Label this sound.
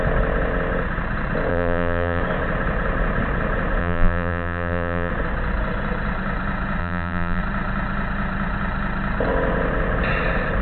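RC truck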